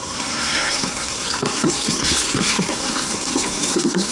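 Water running and spraying from an outdoor wall spigot into a plastic bucket as it fills, with a few light knocks from the bucket being handled.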